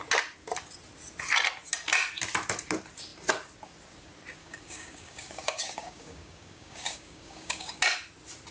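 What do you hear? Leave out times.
Hard plastic toy pieces clicking, tapping and clattering as a small plastic toy shop display case and its pieces are handled and set down: many irregular sharp clicks, some in quick runs.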